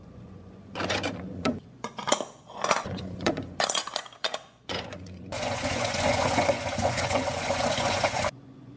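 Ice cubes clattering into a container in quick knocks for a few seconds. Then a stream of water pours onto the ice for about three seconds and stops sharply.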